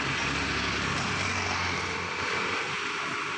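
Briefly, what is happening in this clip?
Road traffic passing close by.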